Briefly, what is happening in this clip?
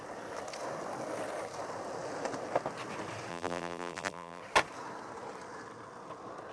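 Skateboard wheels rolling over rough asphalt, with several sharp clacks of the board striking the ground.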